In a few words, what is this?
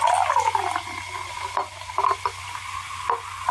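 carbonated drink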